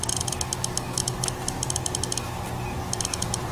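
iPod Photo (fourth-generation iPod) click wheel clicker played through the iPod's small built-in speaker as a thumb scrolls the wheel: rapid runs of short, high ticks, one per menu step, with a brief pause about two seconds in.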